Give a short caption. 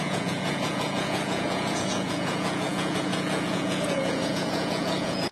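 Yamaha Y80's small two-stroke single-cylinder engine idling steadily.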